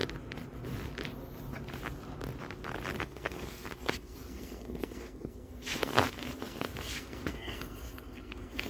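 Footsteps on a hard floor with rustling handling noise, irregular light clicks and scuffs, and one louder rustle about two-thirds of the way in. A faint short high beep sounds near the end.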